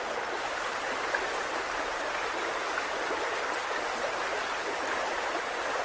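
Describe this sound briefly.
Creek water flowing: a steady, even rush and babble of water that never lets up.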